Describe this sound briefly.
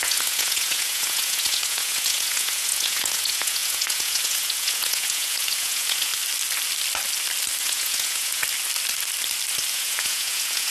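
Egg frying in a pan: a steady high-pitched sizzle with frequent sharp pops and crackles of hot fat.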